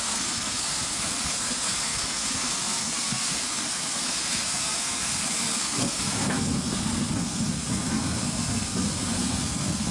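Motorboat under way on a river: an outboard engine runs steadily under a rush of wind and water. The engine's low drone grows louder about six seconds in.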